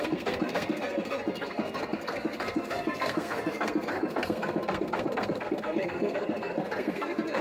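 Boat engine running with a steady beat of about five thuds a second.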